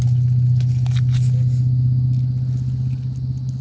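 A steady low hum that eases off in the last second or so, over scattered short clicks and squelches from a hand squeezing a lump of wet natural clay.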